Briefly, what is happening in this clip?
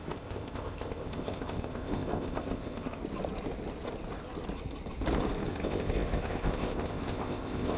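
Mountain bike running fast down a rough trail, heard from a bike- or rider-mounted GoPro: steady wind rush on the microphone and tyre noise, broken by scattered knocks and rattles from the bike over bumps.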